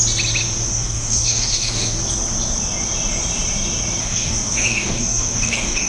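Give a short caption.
Tropical rainforest ambience.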